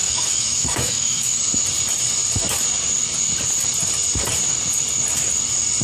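A person bouncing and landing on a trampoline: the mat and springs give a thud with each landing, several times about a second apart, over a steady high-pitched hum.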